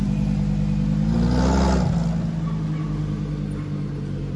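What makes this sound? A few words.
sports car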